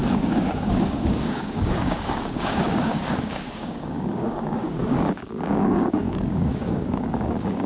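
Wind buffeting an action camera's microphone during a snowboard run, with the board scraping over the snow; the rush swells and eases, dropping briefly about five seconds in.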